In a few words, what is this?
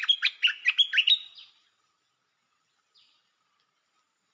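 songbird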